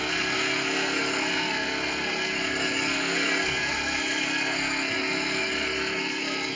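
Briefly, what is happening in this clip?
Small engine running steadily at a constant speed, a loud, unchanging mechanical drone.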